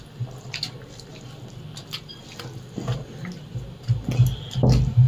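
People eating rice and egg curry by hand from steel plates: scattered small wet clicks and smacks of fingers mixing rice and of chewing, with a louder thump about five seconds in.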